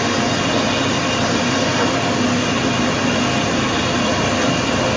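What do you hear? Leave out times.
A Hafco HM 54GV milling machine running.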